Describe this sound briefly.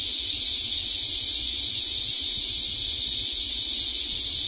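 Steady, high-pitched insect chorus that holds an even, unbroken level.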